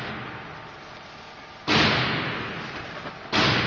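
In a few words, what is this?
thump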